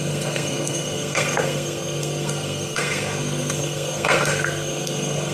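A metal spoon stirring thick semolina batter with chopped vegetables in a glass bowl: a handful of light clicks and scrapes as the spoon knocks the glass, over a steady low hum.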